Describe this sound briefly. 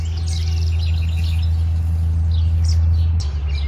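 Small birds chirping and twittering.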